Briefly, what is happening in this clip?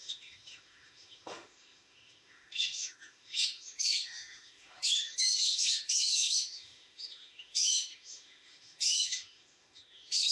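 Small birds chirping.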